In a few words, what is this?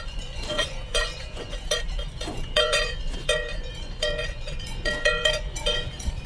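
cowbell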